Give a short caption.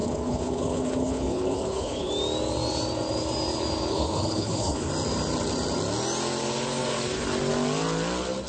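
Drag racing car engines running at high revs at the starting line.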